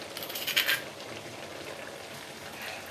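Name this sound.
spoon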